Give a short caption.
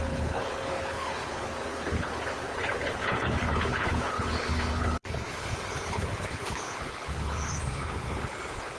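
Outdoor wind buffeting a sock-covered microphone as a fluctuating low rumble.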